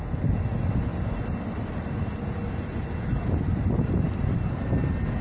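A fire engine's diesel engine running at idle, a steady low rumble, mixed with street traffic noise.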